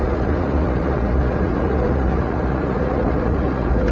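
Steady low rumble and hiss of cockpit noise in an Embraer E175 jet taxiing, with a faint hum.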